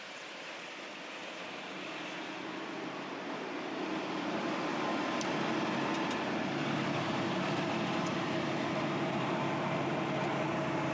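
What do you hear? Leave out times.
Case IH 580 Quadtrac's FPT 12.9-litre diesel engine running steadily.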